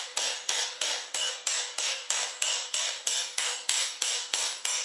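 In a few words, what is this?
hammer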